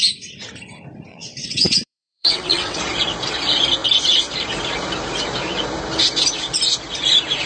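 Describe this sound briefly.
A flock of caged budgerigars chattering and chirping without pause.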